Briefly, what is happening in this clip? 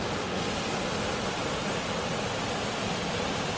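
Reservoir outflow pouring from a concrete outlet and splashing into the pool below: a loud, steady rush of falling water.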